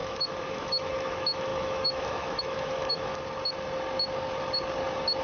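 Mikrosha 3000 induction heater running: its intermittent signal beeps short and high about twice a second, showing that heating is on, over a steady hum.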